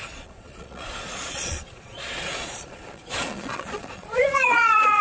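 Breaths blown into rubber balloons to inflate them, then a loud squeal lasting about a second near the end, wavering in pitch, as air is let out through a balloon's stretched neck.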